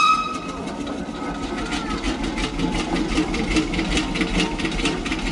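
Workshop machinery running: a steady low hum with a rapid, even clatter of about five ticks a second. It opens with a short whistle-like tone.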